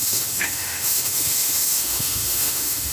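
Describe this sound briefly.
Wet cast net being hauled out of the canal and dragged over grass, in several short rustling, swishing bursts.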